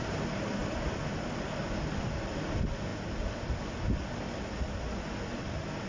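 Steady background hiss and rumble of the recording microphone, with two soft low thumps about three and four seconds in.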